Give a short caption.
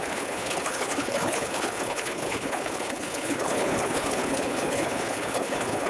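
Heavy rain on the roof of a camper van, heard from inside: a steady, dense patter of drops that does not let up.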